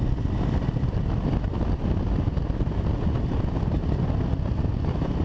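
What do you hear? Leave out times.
Honda XRV750 Africa Twin's V-twin engine running steadily at cruising speed, under a constant rush of wind noise on the microphone.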